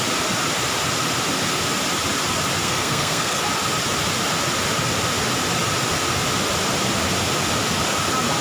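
Waterfall: water falling down a rock face and splashing into a pool, a steady, unbroken hiss.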